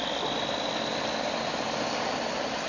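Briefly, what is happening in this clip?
Barge engine running loud and steady.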